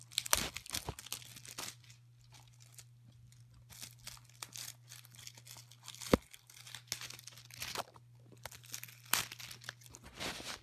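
Plastic wrapping being crinkled and torn in irregular rustles and scrapes, with one sharp click about six seconds in. A steady low hum runs underneath.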